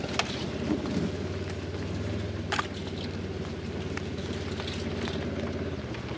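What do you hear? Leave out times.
ATV (four-wheeler) engine running steadily while riding over a rough forest trail, with a few sharp clicks and knocks along the way.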